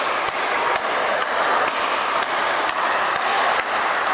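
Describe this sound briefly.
Speedball rackets striking the tethered ball in quick, irregular sharp knocks over a steady noisy din in a sports hall.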